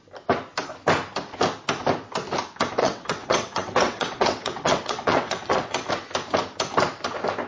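Restored bottle jack worked by hand with its handle: a rapid run of sharp metal clicks, about four or five a second, stopping just before the end.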